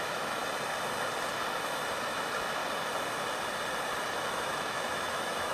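Hand-held MAP gas torch burning with a steady hiss, its flame held on the end of a hard-drawn copper tube to anneal it before the end is expanded.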